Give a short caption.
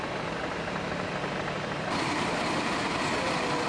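Heavy vehicle engines idling in a steady low hum.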